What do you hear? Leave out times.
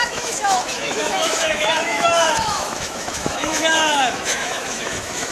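Spectators' voices calling out along a race course, not close to the microphone, over the running footfalls and jostling of a runner carrying the phone.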